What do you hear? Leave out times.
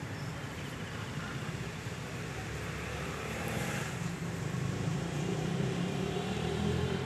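Steady road-traffic noise.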